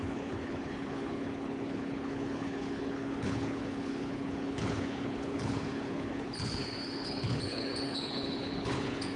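Basketball dribbled on a hardwood court in a large hall, with a few separate bounces over a steady low hum. From about six and a half seconds in come short high squeaks of shoes on the floor.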